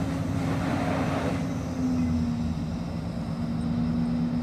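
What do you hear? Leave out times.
Fire engine's engine running steadily.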